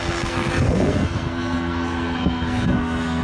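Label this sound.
paramotor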